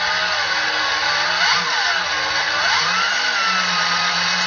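Electric drill spinning a Fisher & Paykel washing-machine motor wired as a generator. The drill's motor whine changes pitch with speed: it rises sharply and falls back just before two seconds in, climbs again about three seconds in, then slowly sags.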